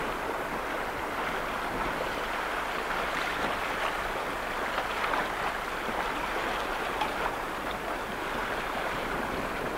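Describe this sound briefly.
Sea water rushing and splashing along the hull of a small yacht under sail: a steady hiss.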